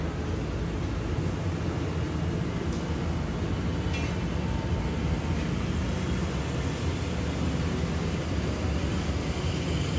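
Diesel-hauled passenger train pulling slowly out of the station: a steady low engine drone with the rumble of the coaches rolling past, and a few faint clicks from the wheels.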